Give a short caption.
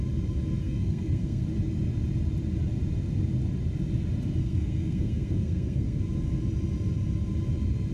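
Cabin noise of an airliner on final approach, heard from inside at a window seat: a steady low rumble of engines and airflow with faint steady whine tones above it.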